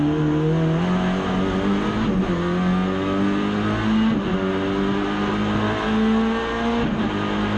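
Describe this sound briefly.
Race car engine heard from inside the cockpit under hard driving, revs climbing under acceleration and falling away as it brakes and downshifts for the corners, several times over.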